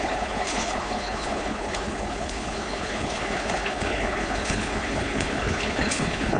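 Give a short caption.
Diesel locomotive hauling a grain train of covered hopper cars across a wooden trestle.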